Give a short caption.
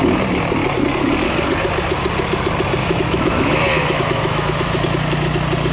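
Dirt bike engines running and revving up and down, their pitch rising and falling continually, under load on a steep, loose, rocky climb.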